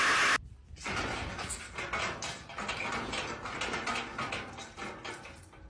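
A very loud, harsh burst of noise lasting about a second. Then, for about five seconds, an irregular run of clicks and rattles as a cat scrabbles up the bars of a metal gate.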